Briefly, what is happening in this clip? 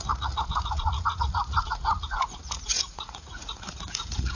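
Chukar partridge calling.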